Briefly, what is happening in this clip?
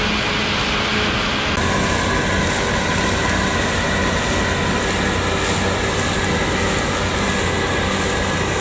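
Claas Lexion combine harvester running steadily under load while cutting wheat: a continuous engine and machinery drone.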